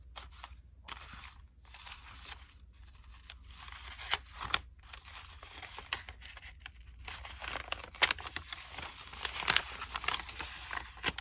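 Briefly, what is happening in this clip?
Paper being handled.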